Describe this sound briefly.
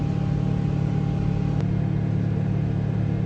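Cabin noise of a Boeing 777-300ER airliner.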